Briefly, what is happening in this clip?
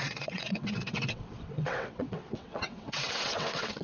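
A few clicks and knocks.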